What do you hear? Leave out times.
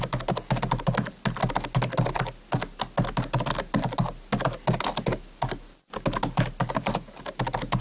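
Fast typing on a laptop keyboard.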